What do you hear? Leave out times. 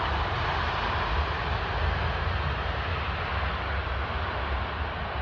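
Jet engine noise from an Airbus A320 landing and rolling out along the runway.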